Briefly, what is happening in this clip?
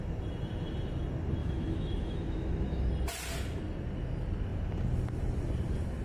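DEMU (diesel-electric multiple unit) train running along the line, heard from its open doorway: a steady loud rumble of wheels on rail and running gear.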